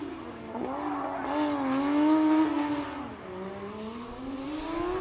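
Toyota 2JZ straight-six in a Volkswagen Beetle drift car, held high in the revs with the pitch dipping and climbing as the throttle is worked through a drift. Its rear tyres are spinning in heavy smoke.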